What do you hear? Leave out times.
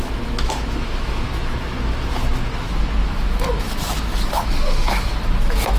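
A hiking boot being hand-stitched for a Goodyear welt: waxed thread drawn through the leather welt and sole with an awl. It comes as a series of short scratchy pulls and sharp taps over a steady low hum.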